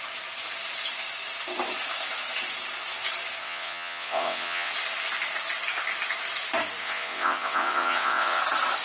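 Potato cubes frying in hot mustard oil in a kadai, a steady sizzle with a few brief louder crackles.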